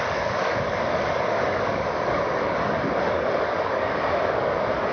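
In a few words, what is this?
jet airliner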